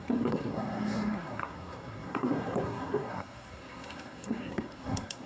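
Scattered clicks and light knocks of hands handling a motorcycle battery and multimeter on a workbench, with a brief low hum about half a second in.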